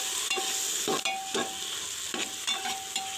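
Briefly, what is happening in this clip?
Onion, tomato and spice masala frying in oil in an aluminium pressure cooker, sizzling steadily, while a metal ladle stirs and scrapes against the pot, about a dozen strokes, several leaving a brief ring.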